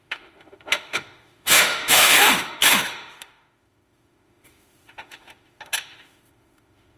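Hand work on parts and tools in a car's engine bay: a run of sharp clicks, then a loud noisy burst lasting about a second and a half, then a few lighter clicks.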